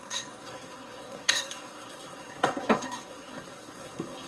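Wooden spatula scraping tomato paste into a stainless steel pot of simmering tomato stew and stirring it. A few sharp clinks and heavier knocks against the bowl and pot sound over a soft, steady sizzle of the simmering stew.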